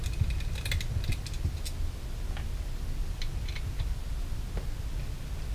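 Small scattered clicks and taps of metal and plastic airsoft gearbox parts being handled, as gears and their bushings are lifted out and swapped in the gearbox shell, with a cluster of clicks about half a second in, over a low steady hum.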